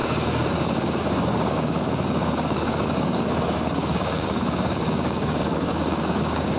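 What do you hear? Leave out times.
Steady running noise of helicopter turbine engines.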